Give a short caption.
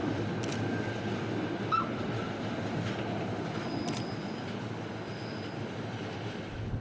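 Bernina Railway train running round a curve: a steady rumble of wheels on rail with thin, high wheel squeals now and then.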